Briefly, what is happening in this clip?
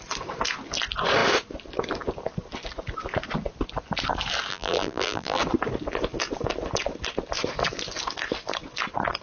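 Close-up mouth sounds of a person biting into and chewing a cream-filled pastry puff: dense clicks and crackles in repeated bouts, with short pauses between.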